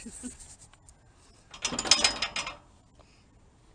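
Heavy steel hatch lid of an underground bunker's entrance shaft being swung open, with a metallic scraping clatter and a light ringing about two seconds in.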